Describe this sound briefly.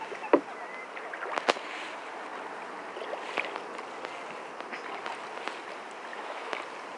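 Kayak on open marsh water: a steady soft wash with scattered small knocks and splashes.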